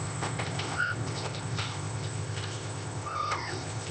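Two-week-old fawn Abyssinian kitten mewing: a faint short squeak about a second in, then a clearer, arched mew about three and a half seconds in. Under it are a steady low hum and small scattered clicks.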